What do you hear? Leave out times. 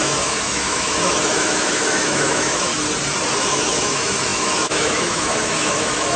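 Handheld hair dryer running steadily as hair is blow-dried and brushed into style: a rush of air over a steady motor hum.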